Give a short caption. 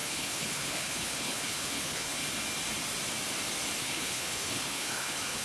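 IMA Quadroform C 80/280 CNC woodworking machining centre running, its spindle and dust extraction giving a steady loud rushing noise with a faint high whine.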